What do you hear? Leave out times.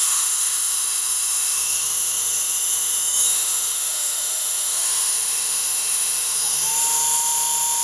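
Losi Mini-B's 7800kV brushless motor and 28-tooth pinion gearing driving the wheels with no load.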